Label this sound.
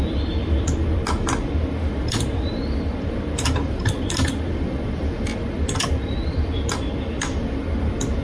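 computer mouse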